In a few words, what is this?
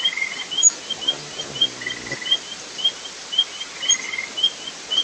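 bird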